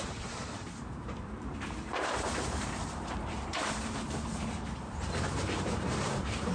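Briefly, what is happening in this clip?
A few short scraping and rustling strokes of a broom over a straw-strewn concrete stable floor.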